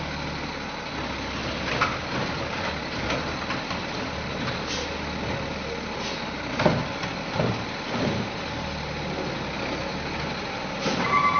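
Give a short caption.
Garbage truck's diesel engine running steadily.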